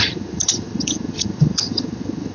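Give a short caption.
Small LEGO plastic pieces clicking and tapping as they are picked up, handled and pressed onto a plate: a string of light, irregular clicks over a faint low rumble.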